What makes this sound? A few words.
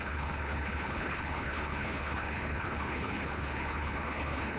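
tractor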